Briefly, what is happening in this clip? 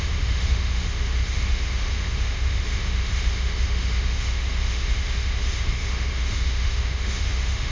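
Motorboat under way on calm water: a steady low wind rumble on the microphone over water rushing along the hull, with a faint steady hum.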